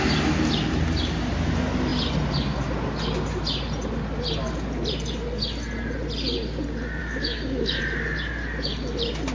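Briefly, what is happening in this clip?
Van pigeons cooing on the ground.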